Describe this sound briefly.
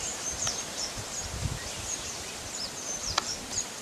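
Outdoor ambience of wild birds: many short, high-pitched chirps and calls scattered throughout.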